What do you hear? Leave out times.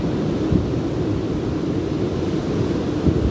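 Surf breaking on a sandy beach, a steady rushing wash of waves, with wind blowing over the microphone.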